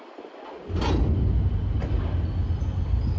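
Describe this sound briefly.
Freight gondola wagons rolling past: a steady low rumble of wheels on rail with a few sharp metallic clacks.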